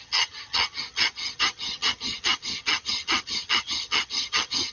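Rapid, rhythmic forceful exhales through the nose, about two and a half a second, driven by pumping the navel: Kundalini breath of fire.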